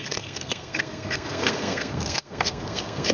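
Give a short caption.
Scissors snipping the fins off ribbon fish: a quick run of short snips and scrapes as the fish are trimmed and handled.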